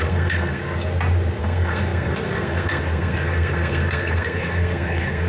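Metal spoon stirring a watery spice paste in a ceramic bowl, clinking against the bowl a handful of times, over a steady low hum.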